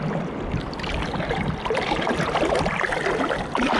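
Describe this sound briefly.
Sea waves washing and splashing around a person wading in the surf, with wind on the microphone.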